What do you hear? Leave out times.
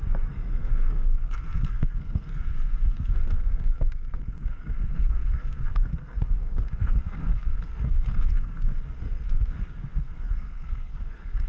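Wind buffeting the microphone as a mountain bike rolls fast down a gravel trail, with the rumble of tyres on loose gravel and frequent clicks and rattles from the bike over rough ground.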